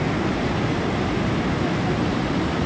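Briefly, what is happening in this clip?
A waterfall: a steady, unbroken rushing of falling water.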